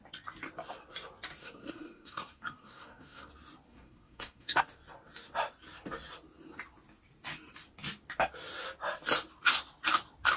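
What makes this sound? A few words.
chewing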